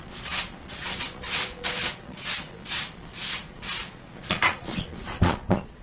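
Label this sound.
broom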